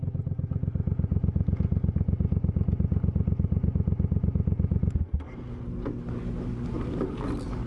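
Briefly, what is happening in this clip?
Suzuki Boulevard C50's 805 cc V-twin idling with an even, rapid run of exhaust pulses.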